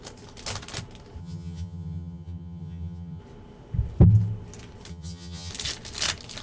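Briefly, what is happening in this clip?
Foil trading-card pack wrappers crinkling and tearing as packs are opened by hand, mixed with cards being handled and a few soft thuds.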